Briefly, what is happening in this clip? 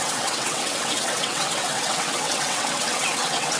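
Water from a DIY pond biofilter's outlet tray trickling and splashing steadily back into a goldfish pond.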